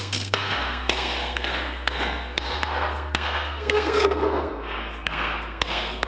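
A hammer striking the metal housing of an old Tatra truck's drivetrain: a run of sharp, irregular blows, metal on metal.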